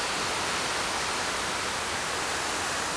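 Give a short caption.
Steady rushing of the 9/11 Memorial's North Pool waterfall, water pouring down the pool's walls into the reflecting pool below.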